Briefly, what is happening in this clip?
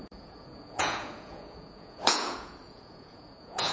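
Golf drivers striking balls.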